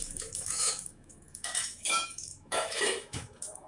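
Hand scraping and wiping the inside of an aluminium pot, in several short rasping strokes, the loudest about three seconds in.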